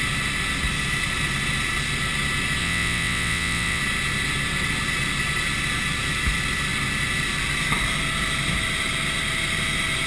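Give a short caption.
Helicopter in flight heard from inside the cabin.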